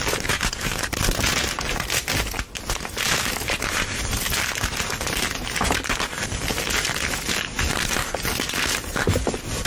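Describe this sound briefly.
Blocks of gym chalk (magnesium carbonate) crushed by hand in a tray: continuous, dense crackling and crunching as the blocks snap into chunks and crumble to powder.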